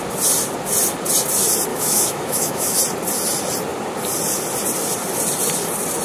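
Hands scraping and scooping damp sand, a steady rasping noise.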